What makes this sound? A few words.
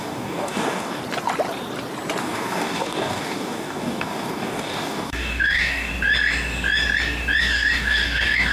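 forest ambience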